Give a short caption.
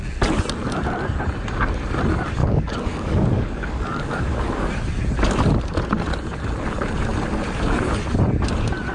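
Mountain bike ridden fast down a dirt forest singletrack: steady wind buffeting on the microphone and tyres rolling over dirt, with frequent knocks and rattles from the bike over bumps.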